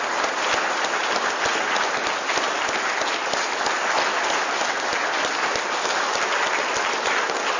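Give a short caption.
Audience applauding: a large group clapping hands, breaking out suddenly and holding at a steady, loud level.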